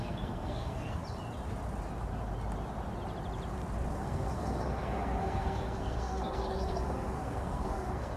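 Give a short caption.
Small birds chirping in short trills over a low steady rumble.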